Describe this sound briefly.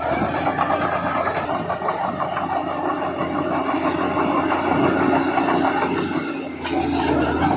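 Heavy construction machinery working: steady engine and mechanical running noise.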